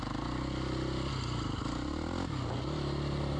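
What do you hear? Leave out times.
Off-road vehicle engine under way on a rough sandy track.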